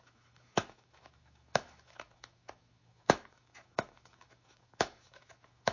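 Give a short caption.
Fingernails picking and scratching at the sealing tape on a small cardboard box, making irregular sharp clicks and crinkles.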